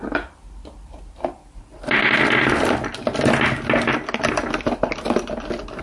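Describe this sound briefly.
Cellophane-wrapped lollipops crinkling and clattering as they are tipped out of a clear plastic jar onto a wooden tabletop. The sound comes in uneven bursts of rustling with sharp clicks.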